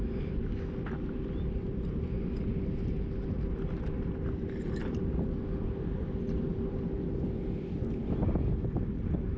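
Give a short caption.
A steady mechanical drone: a constant hum over a low rumble, with a few light clicks and knocks scattered through.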